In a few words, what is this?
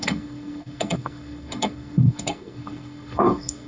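computer mouse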